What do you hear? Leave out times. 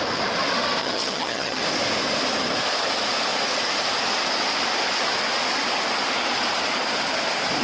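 Shallow creek water rushing steadily over rocks and through a logjam of fallen trees.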